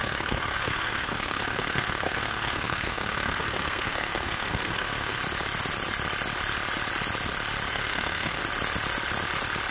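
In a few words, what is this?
hammer drill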